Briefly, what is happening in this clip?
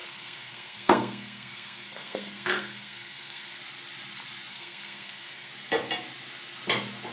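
Chopped capsicum and egg frying in a metal wok on a gas stove, a steady sizzle under sharp knocks and scrapes of a metal slotted spatula against the pan as the mixture is stirred.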